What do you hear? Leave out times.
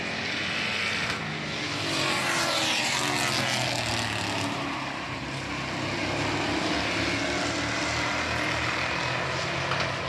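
Street stock race cars racing past the grandstand, the pack's engines running hard throughout. The sound swells each time cars go by.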